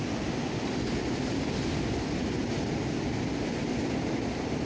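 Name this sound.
ocean waves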